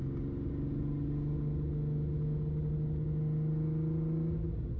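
Nissan R32 Skyline GT-R's RB26 straight-six, converted to a single big BorgWarner turbo, running during a road-tuning drive, heard inside the cabin. Its note rises at the start, holds steady and drops away shortly before the end.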